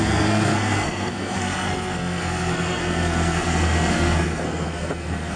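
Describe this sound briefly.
Class 166 diesel multiple unit departing.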